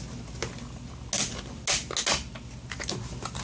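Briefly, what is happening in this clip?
Irregular sharp clicks and taps of plastic and paper planner pieces, a page-flag sheet among them, being handled and set down on a hard tabletop.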